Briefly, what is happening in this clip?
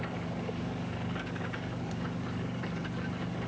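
Small engine of a slow-moving open utility vehicle, running steadily at an even pitch, with scattered light clicks.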